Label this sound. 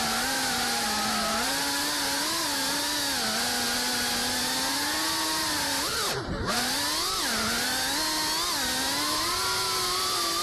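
drone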